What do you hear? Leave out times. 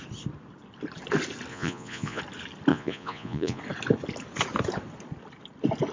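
Water splashing and trickling in shallow river water.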